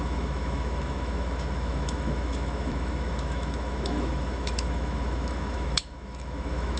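Steady low hum with faint light clicks of 3D-printed plastic caster parts being handled. A sharper click comes about six seconds in, and the hum drops away briefly after it.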